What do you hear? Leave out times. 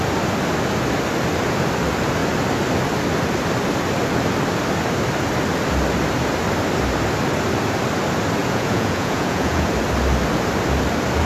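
Steady rush of a waterfall, with the creek running over rocky rapids below it.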